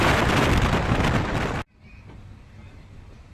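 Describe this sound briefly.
Wind buffeting the microphone and the running noise of a passenger train's coaches at speed, heard from an open train window.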